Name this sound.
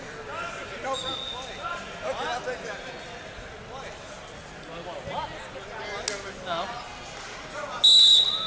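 whistle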